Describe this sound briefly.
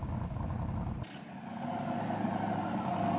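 Twin-turbo big-block Ford V8 of a Fox-body Mustang drag car running hard through a burnout.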